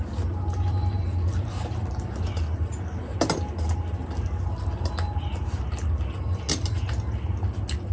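Close-up eating sounds: chewing and small wet clicks and smacks as soft paratha with potato curry is scooped and eaten by hand, with two sharper clicks about three and a half and six and a half seconds in. A steady low hum sits under it all.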